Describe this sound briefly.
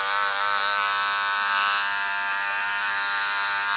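Electric dog grooming clippers running steadily as they trim a puppy's paw pads. A constant buzzing hum whose pitch wavers slightly now and then.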